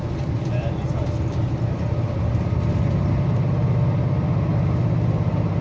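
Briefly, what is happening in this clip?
A moving road vehicle heard from inside: a steady low engine and road drone while driving.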